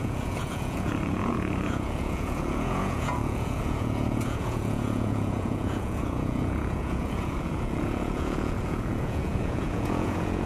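KTM single-cylinder off-road motorcycle engine running at an even pace on a dirt trail, its note steady throughout with no big revs or shifts.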